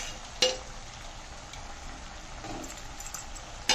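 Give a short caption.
A metal spoon scraping and knocking against a metal kadai as cooked chicken is spread over a layer of rice, giving a few sharp clinks.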